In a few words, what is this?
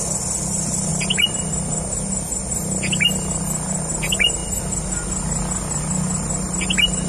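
bulbul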